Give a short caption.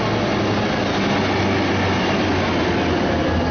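Diesel locomotive engine running loud and steady as it works past close by.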